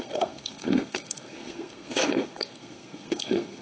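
Close-miked wet chewing and lip-smacking of a soft, creamy paste eaten by hand. The mouth sounds come in short separate bursts, a second or so apart.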